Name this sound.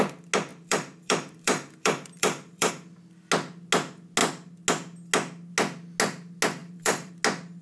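hammer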